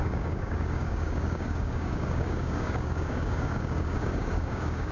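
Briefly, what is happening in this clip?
Yamaha XT 660Z Ténéré's single-cylinder four-stroke engine running at a steady highway cruise, a constant low drone mixed with the rush of wind and road noise over an on-bike camera microphone.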